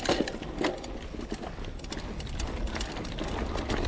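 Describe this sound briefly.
Mountain bike rolling over a rough dirt and grass track.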